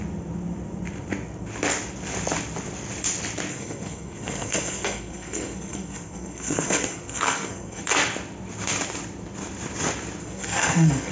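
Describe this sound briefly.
Plastic packaging being cut open with scissors and handled: black bubble wrap and a plastic mailer crinkling, with irregular sharp crackles and snips.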